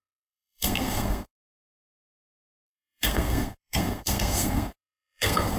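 A few faint clicks from a laptop as cells are clicked and a formula is typed, each followed by a short stretch of low background hum and hiss, with dead silence in between.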